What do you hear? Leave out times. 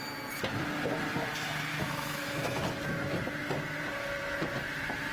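Firewood processing machinery running with a steady motor hum, its saw cutting through logs with a high whine that comes in briefly a few times. Split pieces of firewood clatter and knock as they drop.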